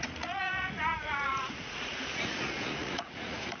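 Sharp knocks of a large knife chopping fish against a wooden cutting board, the clearest two near the end, over a steady wash of wind and surf. A short falling voice call sounds about half a second in.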